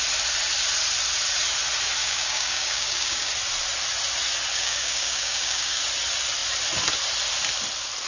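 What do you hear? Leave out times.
Chicken pieces sizzling in hot oil in a nonstick frying pan over above-medium heat: a steady frying hiss, with two sharp clicks along the way.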